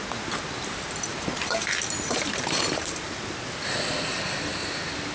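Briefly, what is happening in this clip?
Tableware clinking and clattering as it is handled while eating. A few light clicks.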